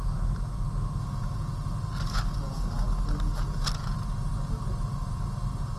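A steady low background hum runs throughout. Tracing paper rustles briefly twice, at about two and three and a half seconds in, as the sheet is lifted and laid back over the printed photo.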